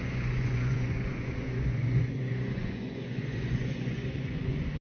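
An engine running steadily, heard as a low hum with a hiss above it, cutting off suddenly near the end.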